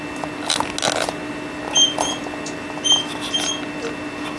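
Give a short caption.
African grey parrot calling: short harsh squawks.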